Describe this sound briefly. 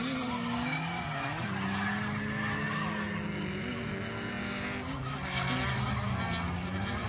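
Drift cars' engines revving up and down as they slide sideways through the turns, with their tyres skidding and squealing.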